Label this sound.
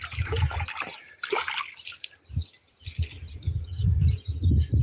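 fish splashing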